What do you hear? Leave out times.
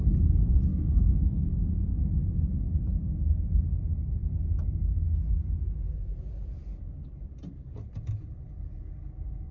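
Steady low road-and-engine rumble inside the cabin of a moving car, with faint scattered ticks.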